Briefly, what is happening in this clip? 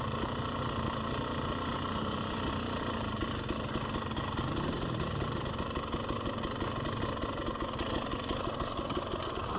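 KTM two-stroke dirt bike engine running steadily at low trail speed.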